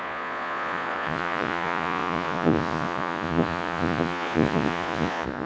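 Steady rushing of fast-flowing River Severn floodwater, with wind gusts buffeting the microphone. The hiss cuts off about five seconds in, leaving heavier wind buffeting.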